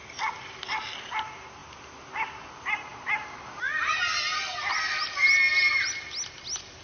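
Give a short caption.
Outdoor animal calls over a low steady background.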